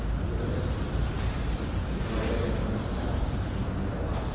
Big hall ambience - some voices, coughing, and keys opening a door